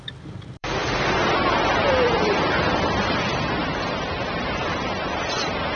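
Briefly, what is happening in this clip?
Flooded city street.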